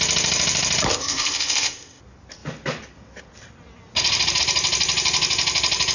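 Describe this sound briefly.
Hydraulic pump running in two long spells, pulling a glue-in bolt out of a concrete block.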